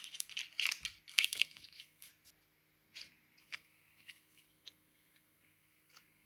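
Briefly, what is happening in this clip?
Foil-lined cardboard from a Pringles can crackling and tearing as tuner holes are pushed through it.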